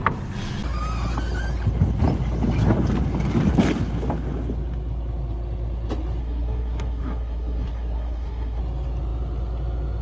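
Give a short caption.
Heavy truck diesel engine running under load.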